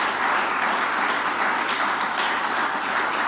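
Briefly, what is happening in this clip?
Applause from a seated audience of a few dozen people: fairly quiet and steady.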